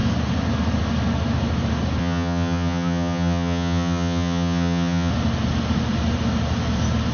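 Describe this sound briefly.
Terex RH170 hydraulic mining shovel running under load as it digs into the face and lifts a full bucket: a loud, steady low drone of engine and hydraulics.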